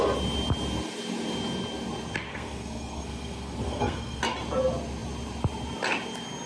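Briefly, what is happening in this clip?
Workshop work in a cast iron valve factory: irregular sharp knocks and clanks of tools on metal over a steady machine hum. The hum shifts abruptly a few times.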